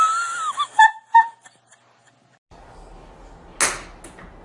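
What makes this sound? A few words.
cat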